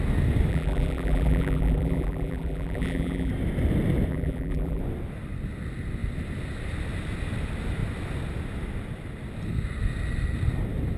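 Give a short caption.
Wind buffeting the microphone of a camera carried in paraglider flight.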